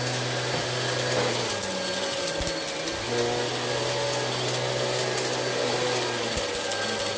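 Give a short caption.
Bagless upright vacuum cleaner running over a carpet rug, pushed back and forth. Its low tone swells and fades with each stroke over a steady motor whine. Scattered small crackles are debris being sucked up.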